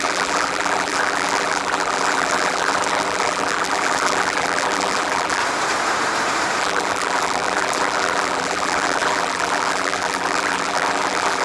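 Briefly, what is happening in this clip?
Steady rain falling on a garage roof: an even hiss of many small drop impacts that keeps the same strength throughout.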